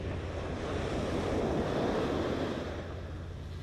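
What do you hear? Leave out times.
Wind buffeting the microphone over surf washing onto the beach, a steady rushing noise.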